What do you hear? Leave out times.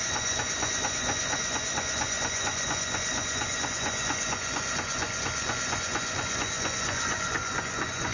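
Cable production line running.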